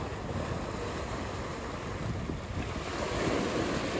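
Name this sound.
ocean waves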